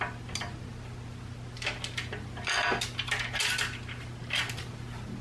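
Steel timing chain on a BMW M50 engine clinking and rattling against its sprocket and the cylinder head as it is lifted off the cam sprocket by hand. A few light clicks come first, then a flurry of metallic clinks in the middle.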